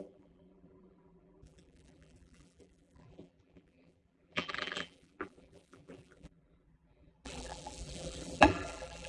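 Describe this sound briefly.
Kitchen prep sounds.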